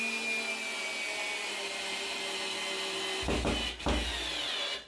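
Parkside PSSA 4 B2 4 V cordless screwdriver's motor and gearbox whirring as it drives a wood screw into a wooden block, one tone in the whine sliding down in pitch. A few knocks come about three and a half seconds in, and the motor stops near the end.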